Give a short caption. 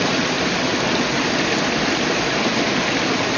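Steady rushing of flowing water, like a stream.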